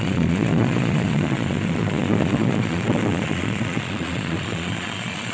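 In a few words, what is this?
train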